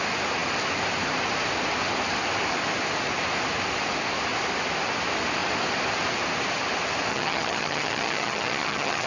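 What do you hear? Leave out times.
Heavy rain falling steadily on tiled roofs and a courtyard, a dense, even hiss that does not change.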